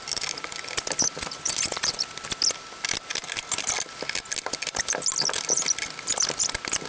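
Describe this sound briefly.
Flat-pack wooden bed being assembled, the sound fast-forwarded.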